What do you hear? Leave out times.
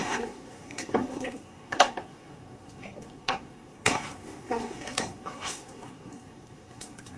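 Metal ladle scraping and clinking against a pan as cooked beef curry is scooped out, in irregular clusters of light knocks and scrapes.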